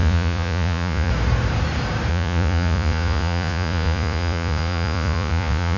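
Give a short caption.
Steady drone of a running motor with rushing air, a low hum under it and a thin, high, steady whine.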